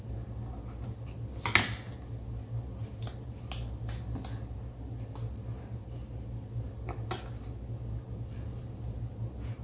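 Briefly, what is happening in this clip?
Scissors snipping construction paper, with paper rustling as the cut strip is handled: scattered short snips and rustles.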